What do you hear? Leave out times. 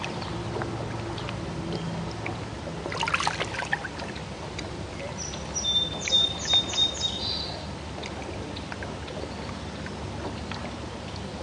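Small ripples lapping faintly against rocks and the sandy edge of a lake.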